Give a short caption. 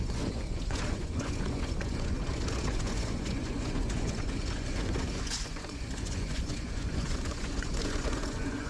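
Mountain bike ridden along a dirt trail: a steady rumble of tyres and wind, broken by many short rattles and knocks from the bike.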